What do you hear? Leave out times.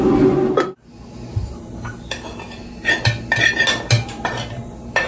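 Breakfast dishes being handled: a spoon clinking in a ceramic mug, and a cup, saucer and plate set down on the counter with scattered light clatter.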